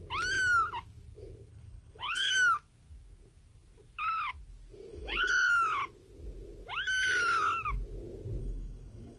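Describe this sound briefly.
Very young tabby kitten mewing.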